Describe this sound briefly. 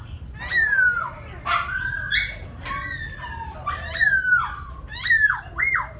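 Small miniature pinscher (phốc hươu) dog whining and yelping over and over.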